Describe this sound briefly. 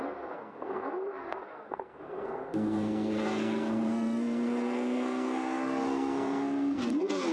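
Porsche 908/3's 3-litre flat-eight racing engine under hard acceleration.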